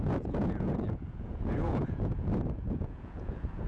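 Wind buffeting the microphone: a loud low rumble that rises and falls with the gusts.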